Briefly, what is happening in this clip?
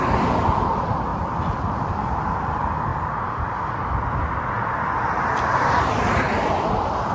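Road traffic heard from a bicycle on a highway: a steady rush of road noise.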